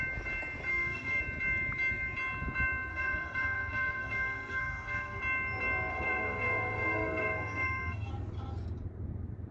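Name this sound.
train horn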